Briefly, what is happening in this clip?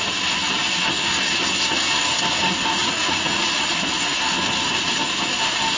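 Horizontal band sawmill running, a steady hissing noise with no break.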